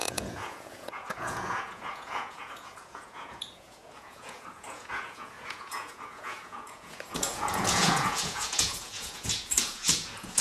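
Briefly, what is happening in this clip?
Two dogs playing tug-of-war over a rope toy, growling and barking, with claws clicking and scrabbling on a hard floor.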